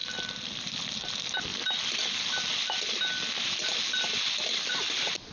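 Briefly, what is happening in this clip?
Potato pieces sizzling as they fry in oil in a kadai, while a spatula scrapes and knocks against the pan as they are stirred.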